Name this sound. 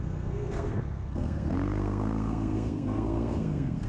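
dirt bike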